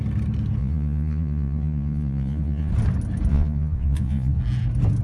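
1970 Pontiac GTO's V8 engine running, heard from inside the cabin on the move: a steady low drone that gets a little louder about halfway through, with a few short clicks and rattles in the second half.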